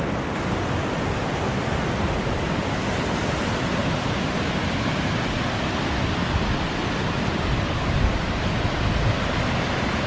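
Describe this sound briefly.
Ocean surf washing onto a beach without a break, mixed with wind buffeting the microphone.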